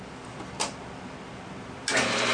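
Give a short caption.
A few sharp metallic clicks.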